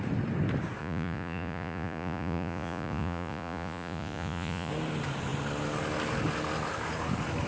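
Outdoor traffic noise with wind on the microphone; about four and a half seconds in, an engine hum swells and rises slightly in pitch for a couple of seconds as a vehicle passes.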